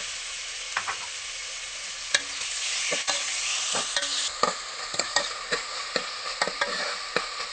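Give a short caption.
Minced garlic sizzling in hot oil in a metal pot, stirred with a metal spoon that clicks and scrapes against the pot; later pork slices and red chillies sizzle as they are stir-fried.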